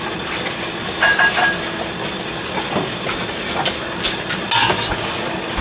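Metal slotted spoon clinking against a ceramic plate and the pot as boiled bagels are lifted out of the water and set down in seed topping: a few light clinks about a second in and one louder clink about four and a half seconds in, over a faint steady hum.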